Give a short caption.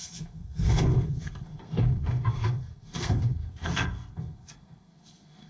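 Irregular clunks, knocks and scrapes of steel parts being handled inside a John Deere S670 combine's grain tank as the vertical auger is worked into place.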